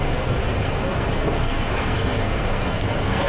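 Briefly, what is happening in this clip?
Steady low background rumble of the room.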